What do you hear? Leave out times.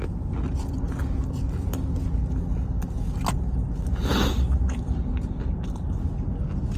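A person chewing and biting into crispy breaded spicy chicken fries, with scattered crunches and small scrapes, over a steady low rumble in a car's cabin.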